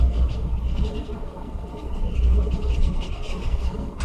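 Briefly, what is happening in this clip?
Small paintbrush stroking thinned white oil paint onto paper: soft, scratchy brushing strokes.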